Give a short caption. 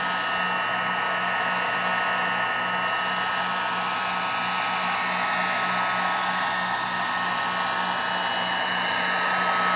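Heat gun running steadily, blowing hot air along a laptop's plastic display bezel to soften the adhesive that holds it. Its fan whine is steady.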